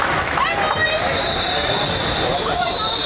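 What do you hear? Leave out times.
Basketball being dribbled and bounced on a hardwood court during play, with players and spectators calling out, echoing in a large sports hall.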